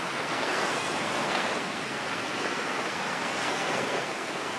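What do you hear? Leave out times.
Ocean waves washing onto a shore.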